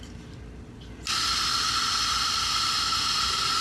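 Air Wick aerosol air freshener sprayed in one steady hiss, starting about a second in and cutting off sharply after about two and a half seconds.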